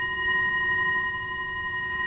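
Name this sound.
singing bowl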